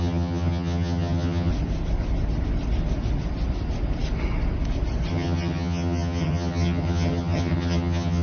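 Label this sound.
colored pencil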